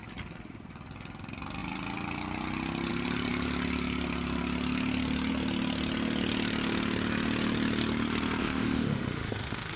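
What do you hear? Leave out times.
A motor engine running steadily.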